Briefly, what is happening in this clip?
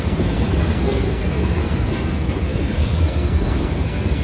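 Manifest freight train's cars (tank cars, covered hoppers, boxcars) rolling past at a steady speed: a continuous rumble of steel wheels on rail with a clickety-clack over the rail joints.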